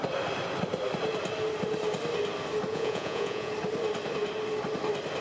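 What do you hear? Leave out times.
Limited express train (Fujisan) passing over a level crossing, its wheels clicking over the rail joints.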